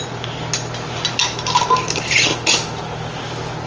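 Scattered clinks and light knocks of a small metal spoon and a glass jar against dishes on a stone countertop, with a brief ring of glass or china about halfway through.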